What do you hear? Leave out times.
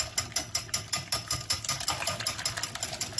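Scattered taps and clinks of eggs and a metal spoon against an amber glass bowl.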